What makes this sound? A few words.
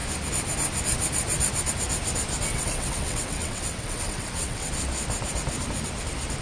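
pencil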